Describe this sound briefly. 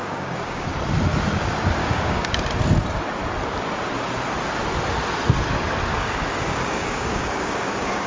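Street traffic noise: a steady wash of passing cars.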